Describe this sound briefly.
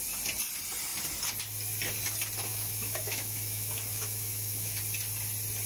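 Automated motor-housing assembly machine running.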